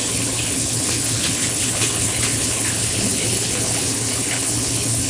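Steady rushing hiss over a low, even hum, unchanging in level, with a few faint soft taps.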